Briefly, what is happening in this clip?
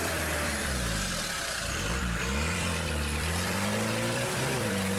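A 4x4's engine under load as the vehicle wades through deep floodwater.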